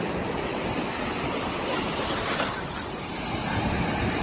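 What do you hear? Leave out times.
Sea surf: small waves breaking and washing through the shallows, a steady rush of water.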